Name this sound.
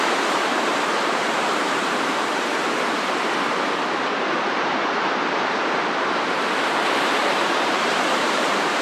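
ocean waves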